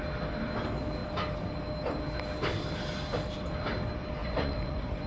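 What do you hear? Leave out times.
Moscow Monorail train passing on its elevated beam: a steady running noise with a thin, steady whine, broken by irregular knocks and clicks.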